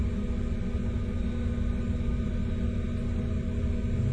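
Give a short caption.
Brother SPEEDIO machining center turning the bore of a metal ring spinning at 1,500 rpm with an I.D. tool under coolant: a steady machine hum with several held tones over a low rumble.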